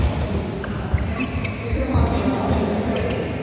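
Badminton doubles rally in a large hall: sharp racket-on-shuttlecock hits, the first an overhead smash just after the start, with high squeaks of court shoes and footfalls on the court mat between shots.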